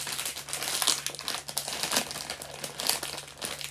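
Plastic bag of wrapped chocolates crinkling continuously as it is pulled open and handled, many quick irregular rustles, over a faint steady low hum.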